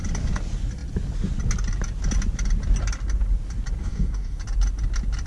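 Vehicle driving over a rough dirt road, heard from inside the cab: a steady low rumble with frequent rattles and knocks from the bumps.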